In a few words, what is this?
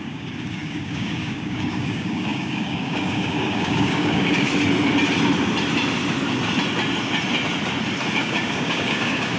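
passenger train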